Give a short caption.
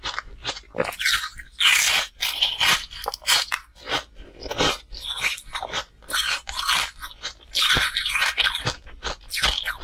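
Close-miked biting and chewing of frozen pink ice discs: dense, irregular crunching and crackling of breaking ice.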